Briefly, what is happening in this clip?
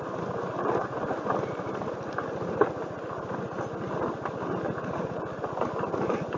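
Suzuki Burgman 200 scooter rolling along a loose gravel road: steady tyre and road noise with the engine low beneath it, and a few knocks as the scooter goes over bumps.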